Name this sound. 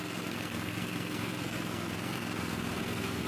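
motorcycle engine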